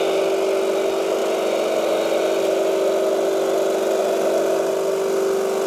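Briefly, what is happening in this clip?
Steady motor whine and hum from a radio-controlled Volvo L250G wheel loader and a model vibrating screen shaker.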